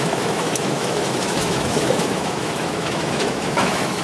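Steady, even hiss of rain, with a few faint ticks.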